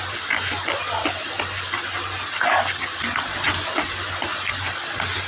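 Close-up eating sounds: wet chewing and lip smacks as a run of short sharp clicks, with fingers squishing rice and stir-fried water spinach. About halfway through there is one short, louder cry that falls in pitch.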